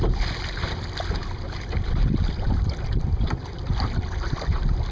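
Wind buffeting the microphone in uneven gusts, with water slapping and splashing against the hull of a small sailboat under way.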